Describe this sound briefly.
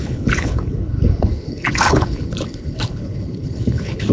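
Sea water sloshing against a kayak hull, with wind rumbling on the microphone. A few sharp knocks on the boat.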